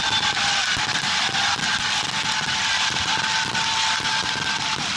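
Fireworks going off in quick succession: a dense run of sharp pops and crackling reports, with a steady high whistle held for a few seconds in the middle.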